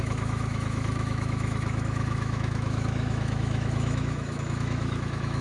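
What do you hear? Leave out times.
Swaraj tractor's diesel engine running steadily under load while the tractor spreads heaps of cow-dung manure with a rear blade, heard from the driver's seat.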